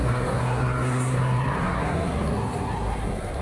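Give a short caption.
Double-decker bus driving past close by.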